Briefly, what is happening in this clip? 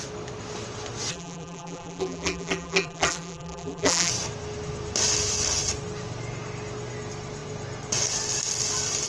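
Angle grinder cutting steel angle bar.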